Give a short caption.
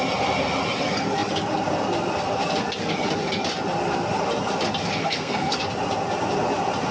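High-flame gas wok burner running steadily under a wok while a metal ladle scrapes and clanks against it and fried rice sizzles as it is stir-fried and tossed.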